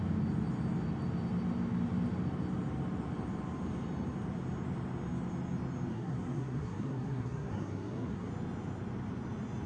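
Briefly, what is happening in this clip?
MAN Lion's City Euro 6 city bus idling at a standstill, its MAN D0836 LOH six-cylinder diesel running steadily.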